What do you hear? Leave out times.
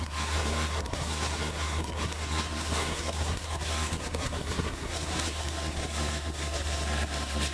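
Military-style jeep driving, heard from a microphone on its hood: a steady low engine and road rumble with wind buffeting and rattles throughout. A faint high whine comes and goes.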